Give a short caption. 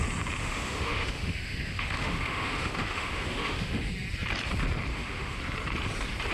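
Mountain bike riding fast down a gravel trail: tyres crunching and rumbling over loose stones, with wind buffeting the microphone. The noise is steady and rough, with no distinct single knocks.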